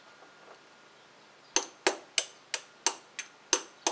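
Adjustable wrench tapping on the oil filler cap of a Honda Civic valve cover to free a stuck cap: sharp metallic taps about three times a second, starting about one and a half seconds in.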